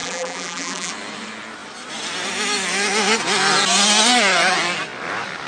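85cc two-stroke motocross bike engine buzzing at high revs, its pitch rising and falling with the throttle. It grows louder to a peak about four seconds in, then fades.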